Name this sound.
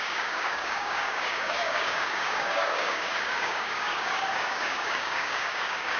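applause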